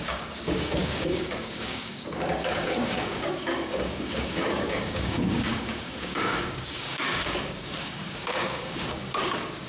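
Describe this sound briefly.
Irregular knocking, bumping and scraping against the wooden nesting planks of a swiftlet house.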